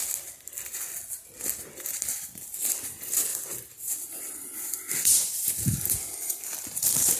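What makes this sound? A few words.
footsteps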